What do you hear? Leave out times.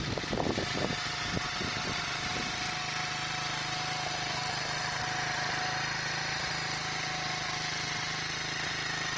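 TaoTao 125 pit bike's single-cylinder four-stroke engine running.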